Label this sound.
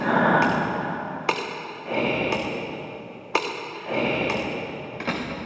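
knocks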